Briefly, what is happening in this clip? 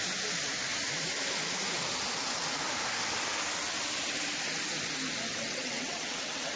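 Waterfall pouring into a rock pool, heard as a steady, even rush of water.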